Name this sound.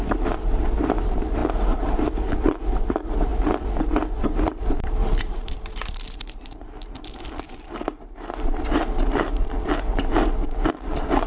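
loess clay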